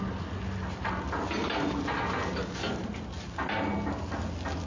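Irregular metal clanks and rattles from a metal transport cage and its door being worked, the loudest a little under two seconds in and again near four seconds.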